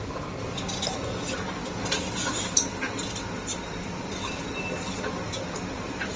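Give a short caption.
Kitchen knife peeling a raw potato: faint, irregular short scrapes and clicks as the blade cuts under the skin.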